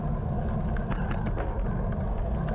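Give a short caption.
Wind buffeting the microphone of a bicycle-mounted GoPro while riding, a loud steady rumble, with a steady hum above it and occasional small clicks.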